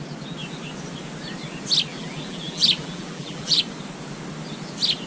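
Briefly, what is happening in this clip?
Birdsong.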